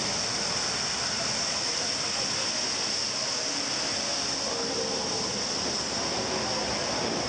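Electric trolley bus passing close on a wet street, with tyre hiss on wet pavement and traffic noise, over a steady high-pitched hiss. A faint whine rises and falls near the middle.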